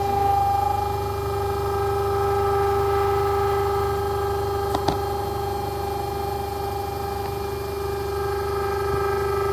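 Smoothieboard-controlled 3D printer running, giving a steady whine with higher overtones that swells a little at times, and two quick clicks a little after four and a half seconds in.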